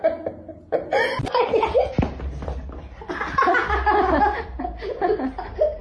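A person laughing hard in repeated short bursts, with a brief break about one and a half seconds in before the laughter goes on.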